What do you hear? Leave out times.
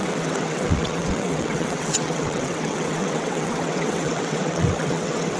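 Small moorland stream running over rocks and a little cascade, a steady rush of water.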